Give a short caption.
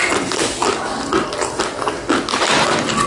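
Someone chewing dry, uncooked instant noodles straight from the packet, with a run of crisp crunching chews.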